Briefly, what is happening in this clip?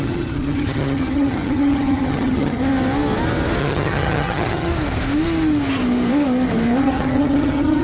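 Suzuki GSX-R 1000 inline-four motorcycle engine of a kartcross buggy, heard onboard at racing speed. Its pitch rises under acceleration and falls as it slows for corners, several times over.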